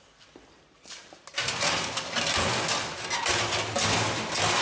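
Cinema projection-booth equipment switched on: a couple of faint clicks, then about a second and a half in a loud, steady mechanical din full of rapid clicking starts suddenly and keeps running, typical of a film projector running.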